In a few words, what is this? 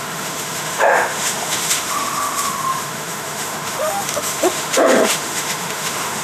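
puppy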